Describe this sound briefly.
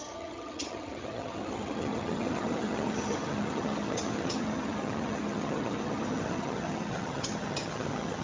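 A 1961 Schindler elevator setting off: a quick run of clicks and clunks.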